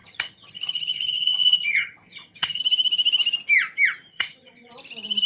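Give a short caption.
Common iora (Aegithina tiphia) singing the same phrase over and over.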